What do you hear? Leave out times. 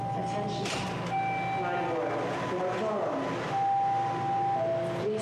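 Inside a subway car: the train's steady running hum as it comes into a station.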